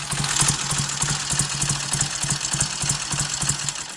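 Triumph 3TA 350 cc parallel-twin engine idling warm and evenly, its ignition timing back at the earlier setting with full advance a little beyond the manual's figure. It cuts out abruptly about three and a half seconds in.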